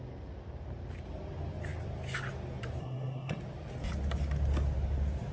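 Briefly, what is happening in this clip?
Scattered light clicks and taps.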